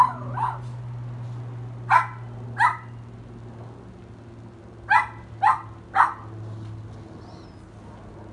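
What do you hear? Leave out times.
Cavalier King Charles spaniel puppy barking repeatedly: short, sharp barks in runs of two to four, with short pauses between the runs.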